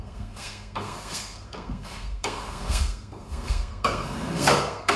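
Metal putty knife scraping wood putty into nail holes on wooden door casing: a string of short scrapes, about two a second, the loudest near the end.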